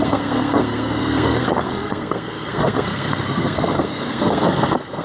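Motorcycle engine running at low speed on a rough, stony dirt road, with repeated knocks and rattles as the bike jolts over the stones. A steady engine hum is clearest in the first couple of seconds.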